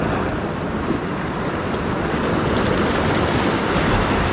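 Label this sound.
ocean surf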